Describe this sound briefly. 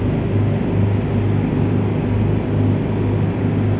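Steady low machine hum with a faint hiss, wavering a little in strength.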